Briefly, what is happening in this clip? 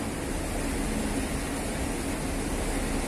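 Ship's engine running with a steady low hum under an even rush of wind and water noise on deck.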